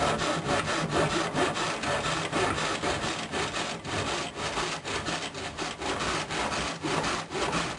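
Thin-kerf Marples pull saw cutting through a convolute-wound paper tube, quick even back-and-forth strokes of rasping paper.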